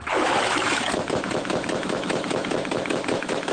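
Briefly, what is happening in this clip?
AA-12 fully automatic 12-gauge shotgun firing long automatic bursts straight after ten minutes submerged in water, still cycling every round.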